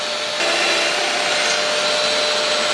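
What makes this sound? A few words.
power tool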